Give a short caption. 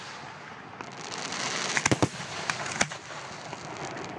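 Aerial firework shells bursting overhead.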